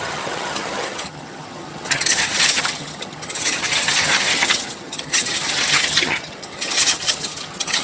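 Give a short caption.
A hand tool striking and scraping into a bed of river gravel.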